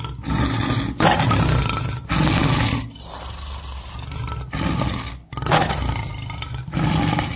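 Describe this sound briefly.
Lion roaring: a series of loud, deep roars with short pauses between them, the later ones shorter.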